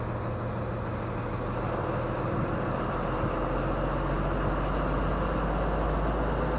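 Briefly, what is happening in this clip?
Paxman VP185 V12 diesel engine of a Class 43 HST power car idling steadily.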